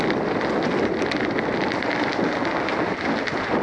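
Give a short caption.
Ride noise picked up by a bicycle-mounted camera: a steady rushing of tyres on rough asphalt and wind, full of small crackling rattles from the bike and mount.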